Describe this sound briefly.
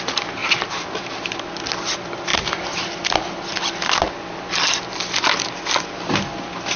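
Pokémon trading cards in plastic sleeves and a card binder being handled and rifled through on a table: scattered rustling with a few sharp clicks and taps.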